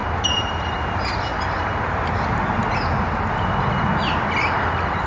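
Birds calling around a feeding flock of rainbow lorikeets: a steady background of chatter, with sharp, high ringing pings twice near the start and once near the end, and a short falling whistle near the end.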